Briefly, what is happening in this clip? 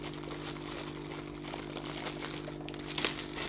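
Thin plastic packaging crinkling as a filter cartridge is unwrapped by hand.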